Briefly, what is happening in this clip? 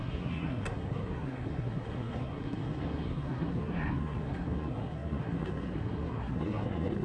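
Busy street ambience: a steady rumble of traffic engines, with passers-by talking in the background.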